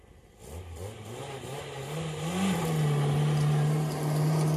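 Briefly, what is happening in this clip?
Datsun 510's engine revs.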